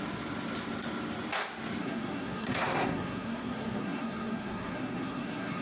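Metal tools and small parts clinking on a workbench: a few light clicks, then a sharper one just before one and a half seconds in and a short, louder clatter about two and a half seconds in, over a steady background hum.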